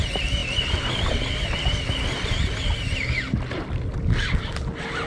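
Fishing reel's drag squealing in a wavering high tone as a hooked striped bass pulls line, stopping about two and a half seconds in. Wind buffets the microphone throughout.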